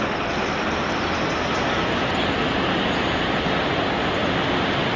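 Steady city street and traffic noise, with a Hudson-Bergen Light Rail car running toward the camera in the distance along street track. A faint high-pitched whine comes and goes from about a third of the way in.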